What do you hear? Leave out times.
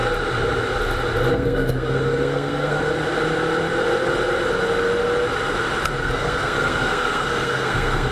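Nissan Almera GTi's 2.0-litre four-cylinder engine under hard acceleration, heard from inside the cabin. Its pitch climbs through each gear and drops back at every upshift, several times over, with steady road and wind noise underneath.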